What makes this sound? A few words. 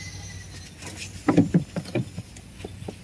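shovel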